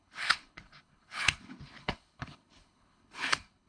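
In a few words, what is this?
squeegee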